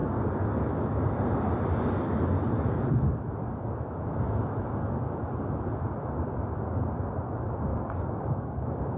Sound effects > Natural elements and explosions
Winchester Wind ambience
Ambient recording of light wind in the wires with very distant traffic. Recorded on a night hike on a hillside just outside of Winchester, UK on a Samsung Galaxy Phone. It was a windy evening with light rain and the wind was just humming in the electricity wires above.
atmosphere, field-recording, traffic